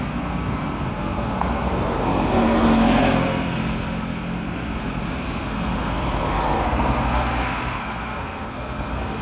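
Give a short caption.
Road traffic: vehicles passing one after another, each swelling and fading, with a low steady rumble underneath.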